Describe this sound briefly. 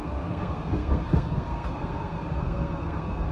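A moving train heard from inside the carriage: the steady rumble and rolling noise of the wheels on the track.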